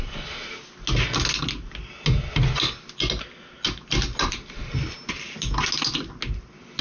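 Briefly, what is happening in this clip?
Metal hand tools being handled: a socket, extension and torque wrench clicking and knocking in irregular clusters.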